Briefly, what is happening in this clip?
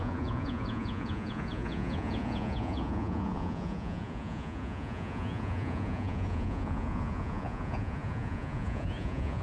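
Street ambience: steady road traffic with birds chirping in short, quick trills now and then.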